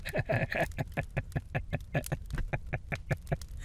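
A man laughing at his own joke: a long run of quick, breathy laughs that trails off near the end.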